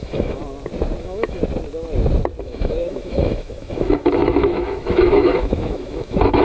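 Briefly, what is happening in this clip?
Walking through snow with a body-worn camera: footsteps and the rubbing and knocking of a backpack and its gear against the microphone, with people's voices.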